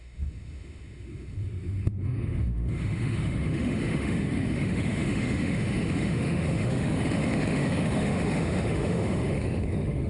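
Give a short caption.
Delta IV Medium+ (5,4) rocket lifting off, its RS-68 main engine and four solid rocket motors running.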